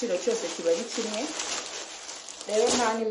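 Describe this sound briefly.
A woman talking.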